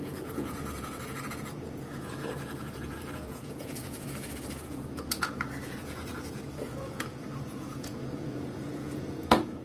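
Battery-powered Crest electric toothbrush running and scrubbing teeth, a steady buzzing scratch, with a few light clicks midway and one sharp knock near the end.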